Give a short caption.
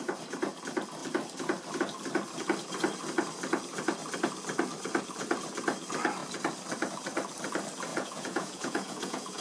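Four Stuart model steam engines, a beam engine and an S50 among them, running together on steam from a Stuart 504 boiler. Their strokes make a rapid, uneven chuffing clatter over a light steam hiss.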